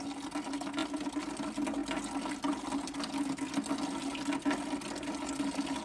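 Water running steadily through a newly installed carbon filter cartridge and pouring into a bucket, flushing the new cartridge before use.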